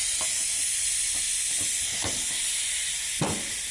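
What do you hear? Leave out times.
Compressed-air blow gun hissing steadily as it blows metal drill chips out of a drilled rivet hole in a snowmobile running-board bracket.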